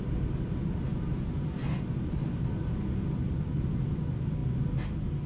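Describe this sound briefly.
Passenger train running slowly, heard from inside the carriage: a steady low rumble.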